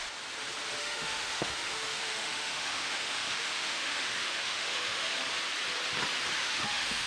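Small mountain waterfall splashing and rushing steadily over rock. One sharp tap comes a little under one and a half seconds in.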